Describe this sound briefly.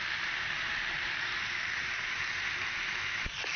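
Chilli sauce with onions and peppers sizzling steadily in a nonstick frying pan as deep-fried chicken pieces are tossed and stirred through it with a spatula.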